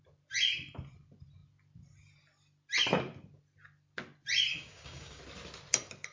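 Soft rustling and scraping on a paper-covered worktop as yeast dough is rolled flat with a wooden rolling pin and the thin sheet is lifted and laid back down, in several short strokes. A sharp knock comes about five and a half seconds in.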